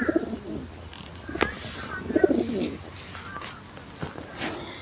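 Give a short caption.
Rock pigeon cooing.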